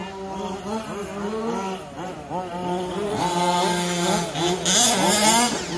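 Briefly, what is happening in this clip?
Several 1/5-scale RC trucks' small two-stroke petrol engines racing at once, revving up and down with overlapping rising and falling pitch.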